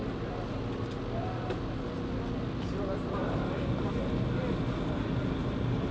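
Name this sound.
ambience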